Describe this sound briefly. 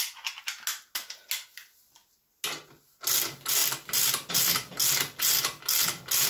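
Metal hand tools and small valve-train parts clicking and knocking irregularly on a cylinder head being stripped.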